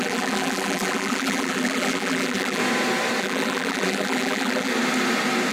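Steady machine hum with fan-like noise, unchanging throughout, with a faint click about half a second in.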